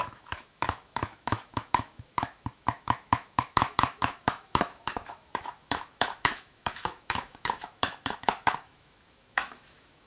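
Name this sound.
spoon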